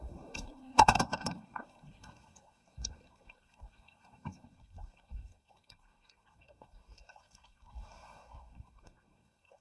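Water splashing from a bowl onto a wooden boat deck about half a second in, followed by scattered light knocks and thumps on the wooden boat.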